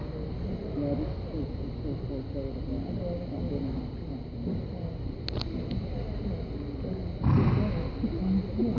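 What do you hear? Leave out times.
Indistinct voices and low chatter echoing in a large indoor arena.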